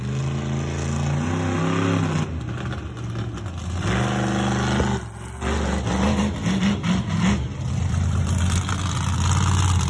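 Monster truck engine revving over and over, its pitch climbing and falling, with a brief drop about four and a half seconds in and quick blips of the throttle after it.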